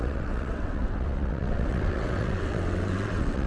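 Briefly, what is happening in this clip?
Steady road traffic at a busy intersection: engines and tyres running together.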